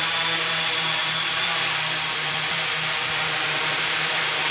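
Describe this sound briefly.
Quadrotor's electric motors and propellers buzzing in flight, the pitch wavering as it manoeuvres.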